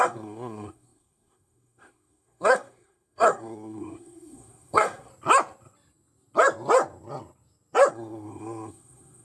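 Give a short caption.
A dog barking at a perceived enemy: about ten sharp barks, single or in quick pairs. Several trail off into a longer, lower drawn-out sound.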